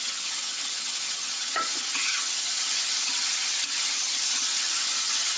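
Raw mango pieces sizzling in hot oil in a kadai while a steel spatula stirs them, a steady frying hiss with a few clinks and scrapes of the spatula against the pan.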